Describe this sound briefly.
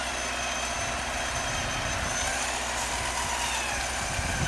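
Hyundai Galloper 4x4's engine running steadily at low revs as it creeps through deep snow. A higher tone wavers up and down over it throughout.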